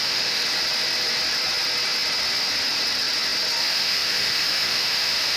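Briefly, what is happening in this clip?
Vertical band saw at a sawmill running and cutting through a mahogany log: a loud, steady mechanical noise with a high whine over a hiss.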